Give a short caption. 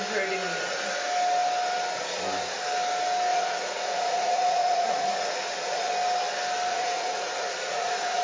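Handheld hair dryer with a comb attachment running steadily while blow-drying hair: a constant rush of air with a steady whine on top.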